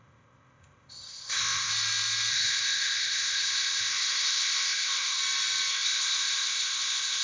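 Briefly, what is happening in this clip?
Electric drill running as a twist bit bores down into a clear plastic rod held in a vise.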